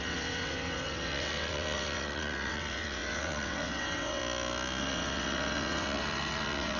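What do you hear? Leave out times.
Bajaj Chetak scooter's two-stroke single-cylinder engine running hard in a homemade mini tractor, its pitch rising and falling repeatedly as it works under load pulling a loaded auto-rickshaw through mud.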